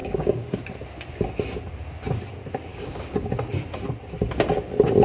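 Knife tip scraping and clicking against the plastic bolt cover at the centre of a Sharp washing machine's pulsator as it is pried out of its seat: irregular small clicks and scrapes.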